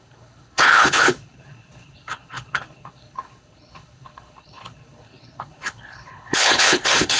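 Two short hissing bursts of air rushing through a small hose fitting. The first comes about half a second in and lasts half a second; the second comes near the end and lasts about a second. Light clicks of small parts being handled fall in between.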